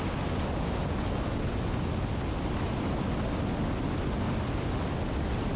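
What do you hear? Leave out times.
Steady, loud rushing noise of an aircraft in flight: airflow buffeting the microphone of an outside-mounted camera, blended with engine noise, with no change in level.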